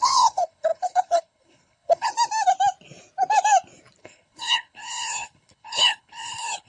Sound effects > Human sounds and actions
Cute Aroflux Drop
The voice of Honor 7A was recorded in a cute, high-pitched, girly manner.